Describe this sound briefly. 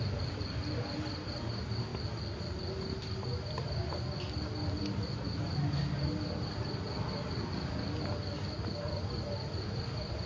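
A cricket trills steadily in a fast, even pulse, over cats eating cooked rice from a metal tray, with occasional soft chewing clicks and low background noise.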